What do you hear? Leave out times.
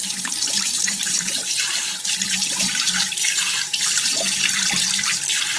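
A tap runs steadily into a sink while hands scoop and splash water onto a face to rinse off soap lather.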